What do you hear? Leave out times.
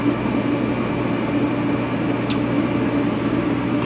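Induction heater running with a steady electrical hum and fan noise while a small part heats in its copper coil.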